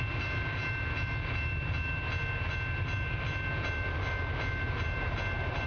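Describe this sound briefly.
Level-crossing warning bells ringing in a fast, steady repeat as the crossing signals flash and the gates lower, warning of an approaching train. A continuous low rumble runs underneath.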